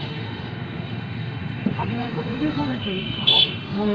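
Cycle-rickshaw handlebar bell rung once, short and loud, about three and a half seconds in, over steady road noise.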